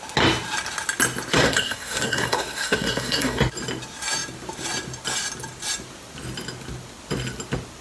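Brown-sugar-coated roasted soybeans being scraped out of a metal saucepan into a small ceramic bowl with a wooden spatula: sharp clinks of pan and beans against the bowl about half a second and one and a half seconds in, a cluster of knocks around three seconds, then softer scraping with a couple more knocks near the end.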